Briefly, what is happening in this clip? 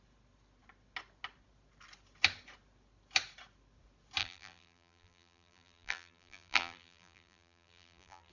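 Kitchen knife chopping a tomato on a bamboo cutting board.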